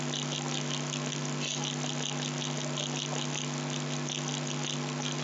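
Steady low electrical mains hum in the recording, with faint light ticks scattered through it.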